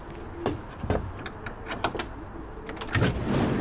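Knocks and clatter at a wooden pigeon loft as its door and a handheld feed tin are handled: several separate sharp knocks spread over the seconds, then a rustling that builds in the last second.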